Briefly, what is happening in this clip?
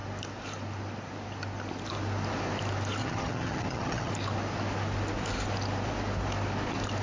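Close-miked eating sounds: chewing and sipping soup, with scattered light clicks as a metal spoon works in a ceramic bowl, over a steady low hum.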